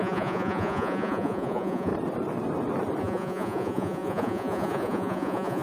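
Steady wind buffeting the microphone on a moving two-wheeler, with the rumble of the ride beneath it.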